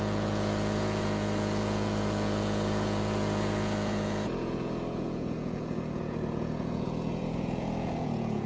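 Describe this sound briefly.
The two-stroke engine of a 1979 Lawn-Boy R7268 mower running steadily at a constant speed.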